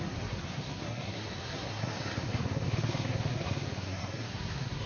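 Road traffic: a motorbike's engine running as it passes on the road, a steady low hum that swells a little about halfway through.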